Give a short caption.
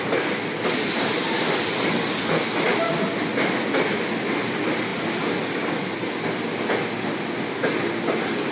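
SEPTA Silverliner IV electric multiple-unit train rolling past along an underground station platform: a steady rumble with repeated wheel clicks over the rail joints.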